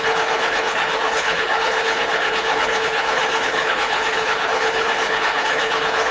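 Two small kettle popcorn machines running while they warm up, their agitator motors and gears turning the stirrers in the empty pots. A steady mechanical whir and rattle with a constant hum; one machine is much noisier than the other.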